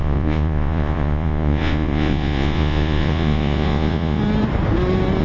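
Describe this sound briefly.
Dirt bike engine accelerating and shifting, its pitch rising in repeated climbs that drop off at each gear change, under heavy wind buffeting on a helmet-mounted camera.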